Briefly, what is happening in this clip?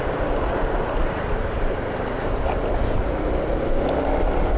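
Motorcycle on the move: a steady rush of wind and road noise over a low rumble of engine and tyres.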